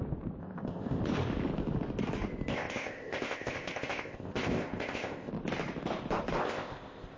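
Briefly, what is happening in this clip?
Fireworks going off: a dense, continuous crackle and rumble broken by many sharp bangs.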